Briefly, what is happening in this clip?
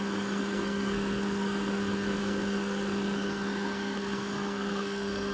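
A 600-watt electric blender's motor runs at a steady pitch, blending watermelon chunks with milk into a smoothie.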